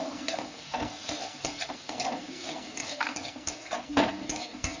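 A metal spatula scraping and clicking irregularly against a metal kadhai as it stirs chopped cabbage, carrot and onion, which sizzle as they shallow-fry over a high flame.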